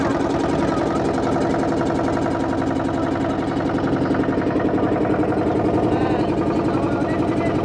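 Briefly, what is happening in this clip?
A motorboat's engine running steadily at constant speed, a continuous drone with a fine, even beat.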